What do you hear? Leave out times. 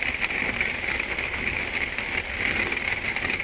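Rain falling, a steady crackling patter.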